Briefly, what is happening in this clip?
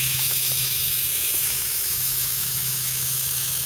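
A lump of sodium metal skating on water and fizzing with a steady hiss as it reacts and gives off hydrogen.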